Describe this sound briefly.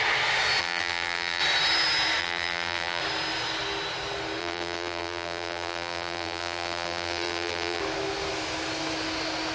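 Boeing 767-300ER freighter's twin turbofan engines running as the jet taxis along the runway: a steady jet rush with a thin whine.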